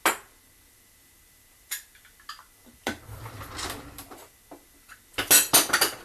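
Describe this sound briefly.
Dishes being washed by hand: crockery and cutlery clinking and clattering. A few single sharp clinks come first.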